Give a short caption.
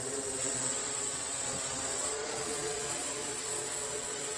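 OFM GQuad 8 octacopter's eight electric motors and propellers whirring as it flies in close, a steady high whine over a drone whose pitch wavers up and down with throttle.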